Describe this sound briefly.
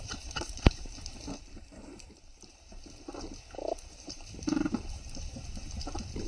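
Underwater sound picked up by a camera in the water: a low rush of moving water with many scattered clicks and knocks.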